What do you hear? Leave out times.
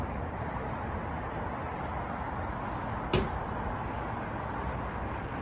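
Steady road traffic noise from passing cars.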